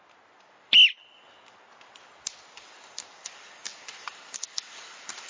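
Ski pole tips clicking on asphalt as a group of classic roller skiers pole toward the microphone, the clicks growing louder and more frequent over a rising hiss of rolling wheels. About half a second in, one short, loud, high-pitched whistle-like cry is the loudest sound.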